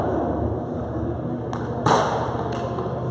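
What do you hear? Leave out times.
Padel ball being struck by rackets and bouncing off the court, a handful of sharp pops echoing round a large hall.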